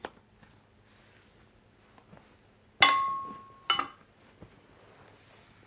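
Old metal hand tools clinking as they are handled in a pile. About two and a half seconds in, one piece of metal strikes another with a sharp clank that rings with a clear tone for about a second, then a short clatter follows.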